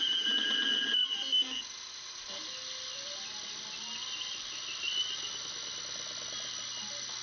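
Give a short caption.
Stepper motors of a homebuilt Mantis CNC engraver whining as an axis is jogged from a USB joystick.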